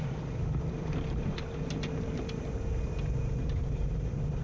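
A small boat's motor running steadily at low speed, a low hum with a faint higher whine, with a few light clicks scattered through it.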